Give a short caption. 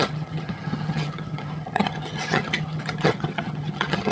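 Small cardboard blind box being opened by hand: the flap is pried up and handled, giving scattered light taps and clicks of card, with rustling of the wrapping inside.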